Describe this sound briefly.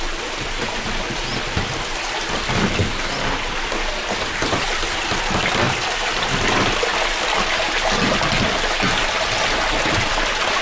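Water splashing and trickling steadily.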